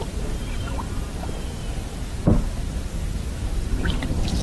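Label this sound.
kayak paddle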